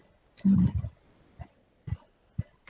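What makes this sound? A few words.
click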